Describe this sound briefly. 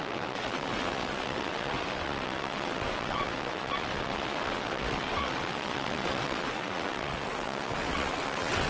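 Steady rush of river water, with wind on the microphone.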